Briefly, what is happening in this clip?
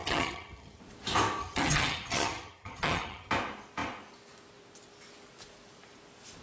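Steel chainsaw-mill straight-edge sections being pushed and fitted together, metal clanking and knocking. A few light clicks come first.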